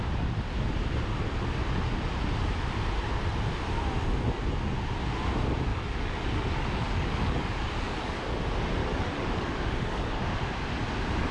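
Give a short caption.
Small Gulf of Mexico surf breaking and washing up a sandy beach, a steady wash of noise, with wind buffeting the microphone.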